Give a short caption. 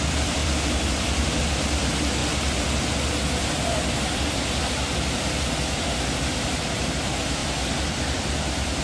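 Austal 47.5 m catamaran fast ferry pulling away: a steady low engine rumble under the rush of its churning waterjet wash, both slowly fading as it moves off.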